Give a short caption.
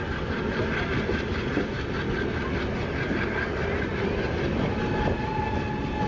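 Indian Railways passenger coaches rolling past close by as the diesel-hauled train accelerates hard: a steady rumble with the wheels clicking over rail joints.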